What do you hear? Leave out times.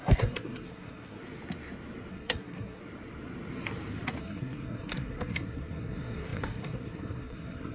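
Steady low hum inside a van's cabin, broken by scattered clicks and knocks.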